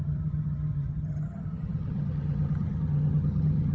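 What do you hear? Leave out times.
Beech Bonanza's 300-horsepower six-cylinder piston engine and propeller running at low taxi power, a steady low drone.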